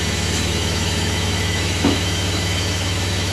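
A steady, low machine hum with an even hiss, and one brief knock about two seconds in.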